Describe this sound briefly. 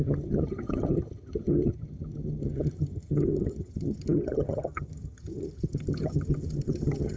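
Underwater water noise.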